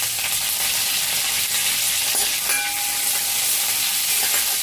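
Hot oil sizzling and crackling in a stainless steel kadai as curry leaves go into a tempering of mustard seeds, urad dal and green chillies. A slotted metal spatula stirs and scrapes the pan.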